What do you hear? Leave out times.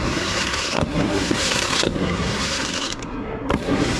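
An 80-shot, 25mm consumer firework barrage cake firing a long, rapid, irregular run of sharp bangs as its shots launch and break.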